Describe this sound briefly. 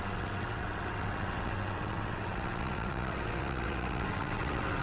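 Farm loader tractor's engine running as the tractor drives off.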